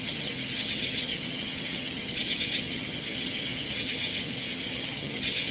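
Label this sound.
katydid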